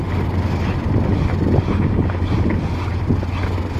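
Steady outdoor wind noise on the microphone over a constant low hum, with faint footsteps on a paved path.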